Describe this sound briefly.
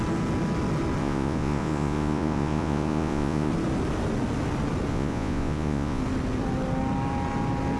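Suzuki GSX-R 1000 inline-four heard onboard at highway speed.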